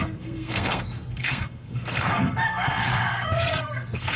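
A rooster crowing once, an arching call of about two seconds starting about two seconds in. Before it, a few short sharp scrapes of a trowel working mortar on a wall.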